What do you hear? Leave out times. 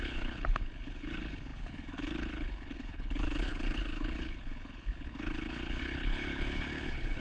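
Four-stroke single-cylinder engine of a 2007 Yamaha YZ450F dirt bike ridden on a trail.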